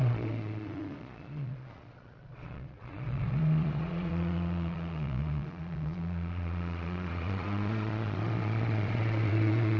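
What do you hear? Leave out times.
Garbage truck's diesel engine revving up and held at high revs as it tips its body to dump a load of trash.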